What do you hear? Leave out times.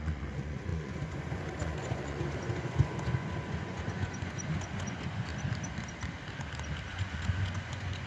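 OO gauge model freight train, a Bachmann Class 66 locomotive hauling Accurascale HYA hopper wagons, rolling past on the layout track: a steady rumble with rapid small clicks of wheels on the rails.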